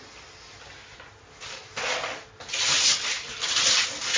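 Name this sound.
handling noise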